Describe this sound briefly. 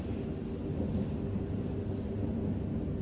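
Toei 12-000 series linear-motor subway car running, heard from inside the car: a continuous rumble of wheels on the track with a low steady hum.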